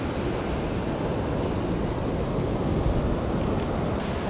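Wind blowing across the microphone, with surf washing on the beach behind it: a steady, low noise.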